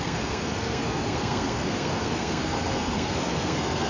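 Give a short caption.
A waterfall's rapids: fast, foaming river water rushing over rock in a steady hiss, growing steadily louder as the water gets nearer.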